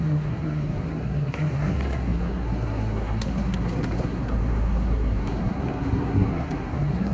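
Steady rush of shallow river water with wind buffeting the microphone, and a few brief splashes from a hooked trout thrashing at the surface.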